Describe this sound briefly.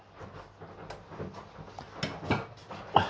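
A carving knife slicing through a roast beef joint on a plastic chopping board: quiet, with a few short scrapes and taps.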